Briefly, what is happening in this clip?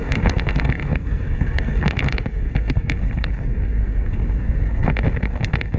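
Polaris RZR XP 1000 side-by-side's twin-cylinder engine running at speed, with wind on the microphone. Rattles and knocks come from the dirt and gravel track.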